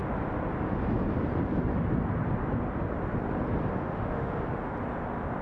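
Steady low rumble of diesel freight locomotives running, with a faint engine hum.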